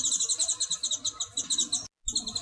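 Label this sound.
nature recording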